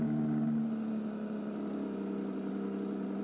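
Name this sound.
car engine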